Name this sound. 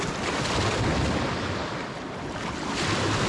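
sea waves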